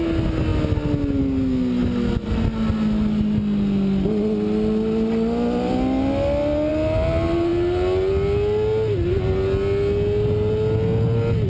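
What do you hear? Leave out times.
Racing superbike engine heard on board at race pace, with wind rush over the bike.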